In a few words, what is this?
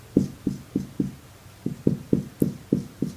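whiteboard marker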